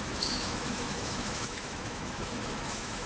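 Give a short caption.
Surimi-and-tofu patties frying in a little oil in a pan over a gas burner: a steady sizzle with a few brief, sharper spits.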